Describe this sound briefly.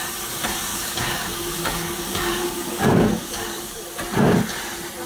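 W24 Calbourne, an Adams O2 class 0-4-4 tank engine, working a train, heard from a carriage behind it.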